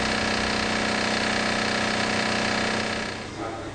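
A steady machine hum, holding one pitch, that fades down about three seconds in.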